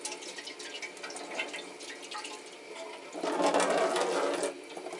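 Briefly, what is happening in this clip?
Rinse water sloshing inside a motorcycle fuel tank and pouring out of it into a utility sink as the tank is tipped and drained.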